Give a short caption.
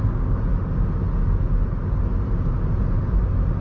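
Audi A1 1.6 TDI diesel on the move: a steady low rumble of engine and road noise, unchanging throughout.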